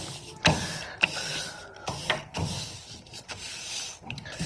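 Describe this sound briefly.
Hands smoothing and sliding a large sheet of brown paper over a wooden tabletop: the paper rubs and rustles in uneven strokes, with a few sharper crackles along the way.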